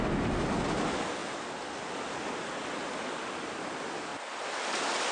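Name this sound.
wind and surf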